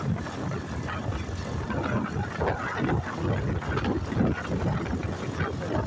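A vehicle moving along a paved road: engine and road noise mixed with wind rushing over the microphone in uneven gusts.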